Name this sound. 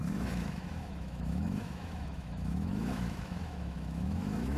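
motorcycle engine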